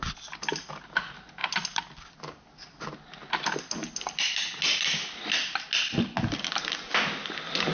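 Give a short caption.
Handling noise.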